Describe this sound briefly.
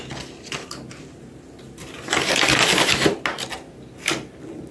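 Kitchen handling sounds.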